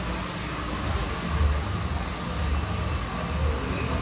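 Steady rumbling hiss of background noise with a faint steady hum, swelling in irregular low thumps through the second half.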